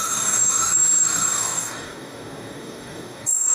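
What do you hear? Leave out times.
Small brushless motor of a 250-size racing quadcopter, spinning with no propeller under its ESC during output calibration: a high electric whine over a steady shrill tone, its pitch sliding up and down as the throttle is set.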